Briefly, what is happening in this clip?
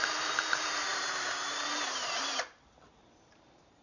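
Cordless drill running steadily as its bit bores through the bowl of a metal spoon.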